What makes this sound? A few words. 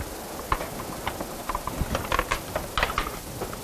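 keyboard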